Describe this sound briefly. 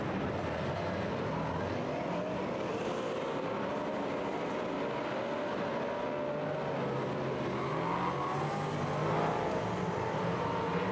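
Several superstock race cars' V8 engines running hard together in a race, their overlapping engine notes rising and falling as the drivers throttle up and ease off.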